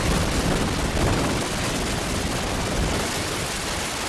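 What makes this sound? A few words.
static noise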